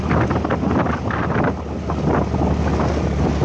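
Honda scooter riding over a rough, rocky dirt road: a steady engine hum under wind on the microphone, with irregular knocks and rattles from the bumps.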